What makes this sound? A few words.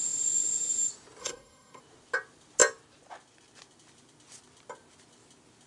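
gas burner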